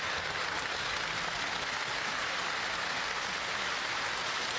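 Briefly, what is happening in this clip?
O scale toy train running on three-rail metal track, heard close up from the train itself: a steady, dense rattle of the wheels on the rails that does not let up.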